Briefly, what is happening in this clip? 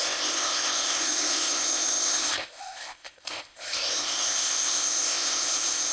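Milwaukee cordless drill spinning a Scotch-Brite pad to polish rust off brake caliper guide pins. A few brief trigger blips come first.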